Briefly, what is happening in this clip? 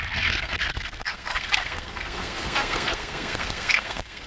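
A feeding flock of northern gannets with gulls among them, many birds calling at once in harsh, overlapping croaks.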